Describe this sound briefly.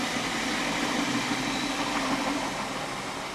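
Electric train pulling out of a station.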